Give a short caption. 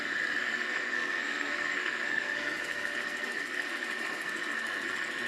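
CNC mill boring out a cylinder of a Lotus 910 aluminium engine block, with the boring bar cutting in the bore and giving a steady squeal.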